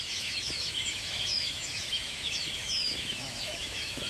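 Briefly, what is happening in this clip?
Small birds chirping continuously.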